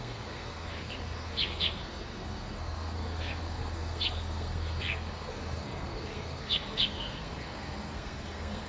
埔里鎮桃米里, Nantou County, Taiwan - Bird calls
Bird calls, Frog chirping, Brook
Zoom H2n MS+ XY